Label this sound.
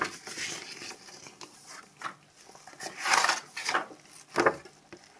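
paper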